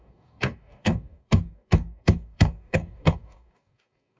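Hammer driving a nail into a wooden plank: about nine sharp blows in a steady rhythm of two to three a second, stopping after three and a half seconds.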